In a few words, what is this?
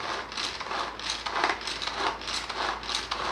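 food chopper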